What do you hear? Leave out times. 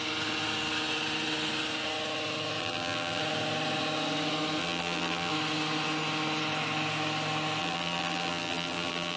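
Gas-powered hedge trimmer running steadily at high speed while cutting boxwood.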